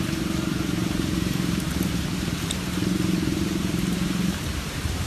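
A motor hums steadily and stops about four seconds in, over an even outdoor hiss.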